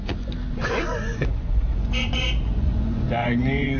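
Car engine heard inside the cabin as a steady low drone, with people laughing and voices over it.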